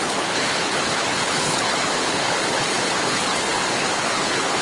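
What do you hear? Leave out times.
Steady rush of flowing river water.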